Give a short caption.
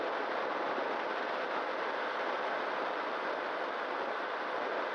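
Nano Talon FPV plane in flight, heard through its onboard camera: a steady rush of its electric motor and propeller mixed with wind on the microphone.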